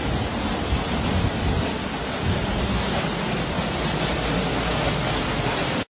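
Floodwater rushing down a street and surging up out of a storm drain: a loud, steady rush of water, with wind rumbling on the microphone. It cuts off suddenly about six seconds in, and after a short gap a quieter rush of water follows.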